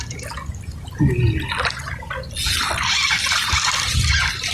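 Small waves lapping and trickling at the edge of shallow, calm water, in uneven splashy patches that grow stronger in the second half.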